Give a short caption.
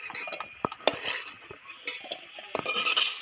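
Long metal spatula scraping and clinking in a metal kadai and against a steel bowl as fried potato pieces are lifted out of hot oil, with irregular knocks throughout and the oil sizzling now and then.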